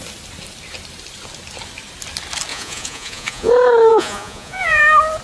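Domestic cat meowing twice, about three and a half seconds in: a short, lower meow, then a higher, wavering one a moment later.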